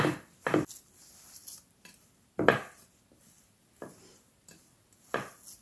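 Bare hands squeezing and crumbling a buttery crushed vanilla-cookie mixture for a cheesecake crust in a glass dish, heard as several short, separate crumbly rustles.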